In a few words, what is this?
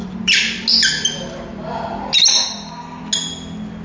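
lovebird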